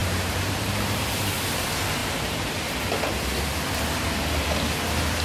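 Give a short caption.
Steady outdoor background hiss.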